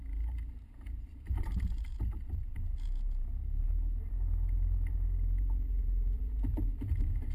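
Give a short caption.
Steady low rumble in a small open fishing boat.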